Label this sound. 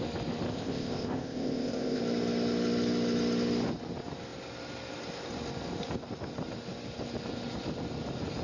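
refrigeration compressor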